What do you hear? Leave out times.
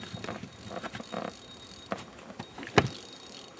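Irregular knocks and clicks from handling on a small inflatable boat.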